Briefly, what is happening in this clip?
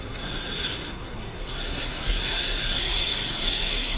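RC scale crawler's electric drive motor and gearbox whining under load on a steep rocky climb.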